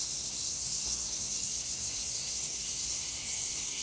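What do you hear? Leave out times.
Steady, high-pitched chorus of insects.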